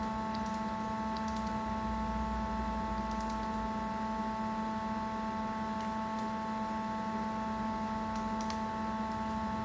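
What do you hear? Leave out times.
A steady hum of workshop machinery with several fixed pitches, with scattered light clicks as a T-type ratchet tap wrench is worked back and forth by hand to tap a hole.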